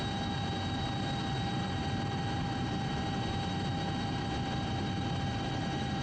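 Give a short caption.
Helicopter in flight, heard from inside the cabin: loud, steady engine and rotor noise with a constant high whine.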